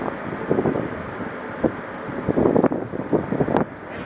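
Wind buffeting the microphone in irregular gusts, strongest about two and a half to three seconds in.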